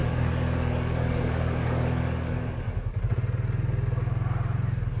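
ATV engine running steadily; about three seconds in its note drops and changes to a lower, pulsing beat, a little louder.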